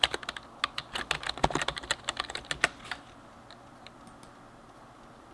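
Fast typing on a computer keyboard for about three and a half seconds, then a few scattered key taps.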